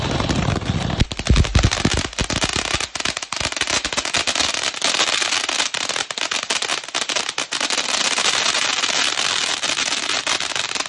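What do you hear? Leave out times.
Warrior Fireworks Fury Fountain, a ground firework fountain, spraying sparks: a steady hiss thick with crackles.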